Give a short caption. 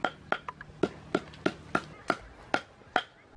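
Lemongrass stalks being pounded with a hand-held stone on a round wooden chopping board to bruise them.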